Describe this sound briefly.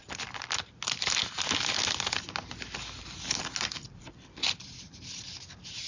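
Small paper tickets handled in stacks: crisp rustling and crinkling as they are shuffled and leafed through by hand, in irregular bursts with sharp snaps of paper.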